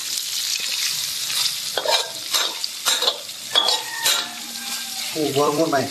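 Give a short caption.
Fried-rice ingredients (shallots, garlic, fermented fish and dabai fruit) sizzling in hot oil in a wok, stirred with a metal spatula that scrapes and taps against the pan in quick irregular strokes.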